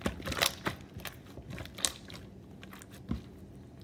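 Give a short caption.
Thick jiggly slime being poked and squeezed by hand, making wet clicking sounds.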